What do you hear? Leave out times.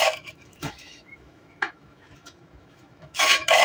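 A serving utensil clinking and scraping against a frying pan and a ceramic plate as glazed chicken pieces are dished out.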